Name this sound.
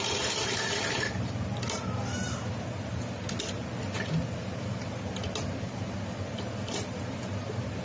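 sewing machine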